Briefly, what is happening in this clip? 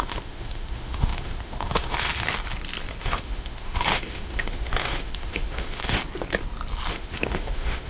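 Close-miked eating of a kouign-amann: the crisp caramelized, flaky pastry crackles and crunches with each bite, and moister chewing comes between bites.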